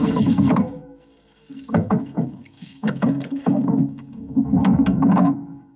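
A wooden-handled hammer tapping on small pieces of wood in quick runs of light knocks, with a short pause about half a second in.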